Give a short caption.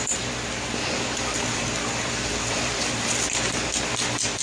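Oscillating lawn sprinkler spraying and pattering onto grass while two Australian shepherd dogs bite at the water jets.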